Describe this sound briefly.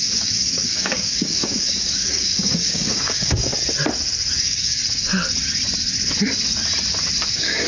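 Steady high-pitched chorus of insects, with scattered short knocks and clicks over it.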